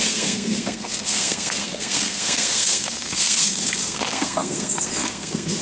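Horses pulling hay through a hay net and chewing it: irregular crunching and rustling of dry hay.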